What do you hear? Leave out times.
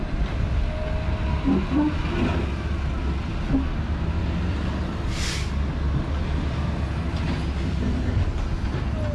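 Komatsu PC220LC track excavator's diesel engine running under load with a steady low rumble, its hydraulics giving a brief whine now and then as the boom and bucket move.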